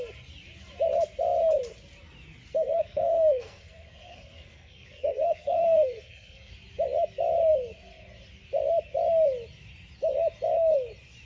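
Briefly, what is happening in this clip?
Spotted dove cooing.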